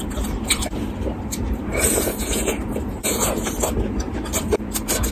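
Close-up eating sounds: fingers scraping and mixing rice through chicken gravy on a metal plate, with chewing and mouth clicks, in many short irregular crackles.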